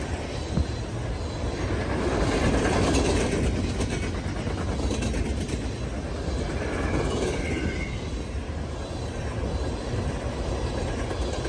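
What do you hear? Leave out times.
Freight train of open-top hopper cars rolling past close by.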